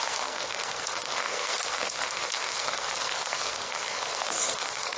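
Light rain pattering: irregular sharp drop ticks over a steady hiss, with a brief louder rush about four and a half seconds in.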